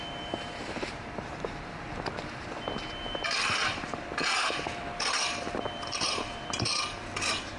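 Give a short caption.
A vehicle passes on the slushy road.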